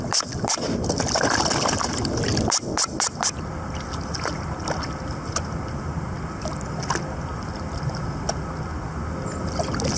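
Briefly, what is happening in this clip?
A magnet-fishing magnet being hauled up out of the river beside a kayak.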